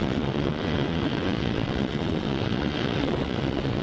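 Motorcycle running steadily at high road speed, close to 70 mph, with heavy wind rushing over the helmet-mounted microphone.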